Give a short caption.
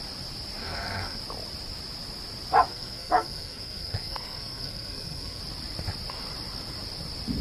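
Night insect chorus, a steady high-pitched drone.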